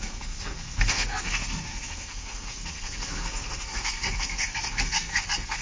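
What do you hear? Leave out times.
Small dogs panting.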